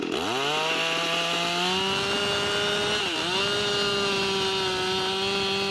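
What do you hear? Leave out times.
Stihl two-stroke chainsaw cutting a mahogany log: it revs up to full throttle and holds a high, steady whine through three cuts, with brief dips as the chain bites. It drops back toward idle between cuts.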